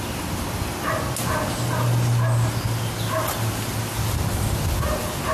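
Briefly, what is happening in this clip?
An animal's short calls, repeated in small groups, over soft rustling of bean plants being picked by hand.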